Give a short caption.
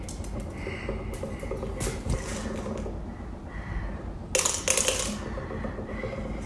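Uncooked rice being dropped by hand into an empty plastic bottle: grains clicking and rattling against the plastic in scattered light ticks.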